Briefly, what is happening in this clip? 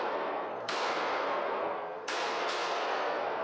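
Six pistol shots, each trailing off into a long echo off the range walls.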